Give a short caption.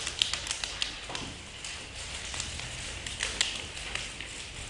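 Several people rustling and crumpling sheets of paper and newspaper: a dense, irregular crackle of small clicks.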